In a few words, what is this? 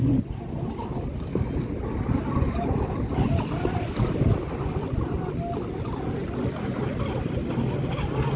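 RC boat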